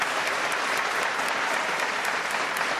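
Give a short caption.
Theatre audience applauding, steady and dense.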